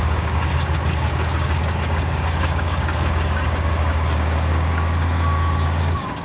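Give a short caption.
Komatsu D68E crawler bulldozer's diesel engine working under load while pushing rock and dirt. Its steady low drone dips and picks up again several times as the load changes.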